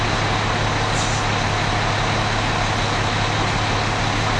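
Steady engine running, a constant low hum under an even wash of noise.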